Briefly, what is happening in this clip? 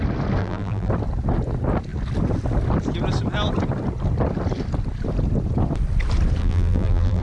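Strong wind buffeting the microphone, with choppy lake water splashing against an inflatable kayak as it is paddled.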